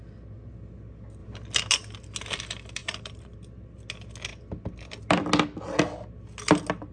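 Tarot cards and small objects handled on a tabletop: a run of sharp clicks and short rustles that starts about one and a half seconds in, over a low steady hum.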